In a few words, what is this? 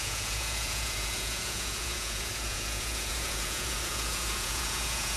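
car engine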